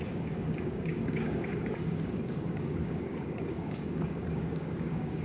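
Steady low hum of a large indoor arena, with faint hoofbeats of a pony trotting past on dirt footing pulling a light cart.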